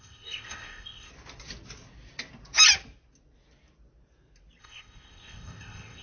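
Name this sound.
parakeet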